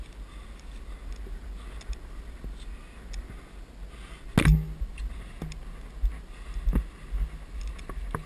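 Climbing gear (cams and carabiners on the rack) clinking as it is handled, with one sharp loud clack about four and a half seconds in, then scattered lighter clicks.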